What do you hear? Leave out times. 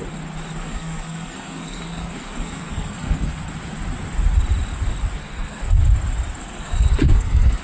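Outdoor ambience: gusts of wind buffeting the microphone and a steady high-pitched insect whine.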